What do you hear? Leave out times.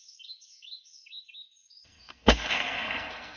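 Birds chirping in a run of short repeated notes.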